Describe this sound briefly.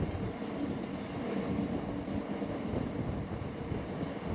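Wheels of the Andaman Express passenger train clattering over the rails as it runs, heard from on board: a loud, steady rumble with a faint steady hum running under it.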